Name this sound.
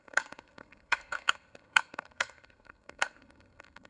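rattling antlers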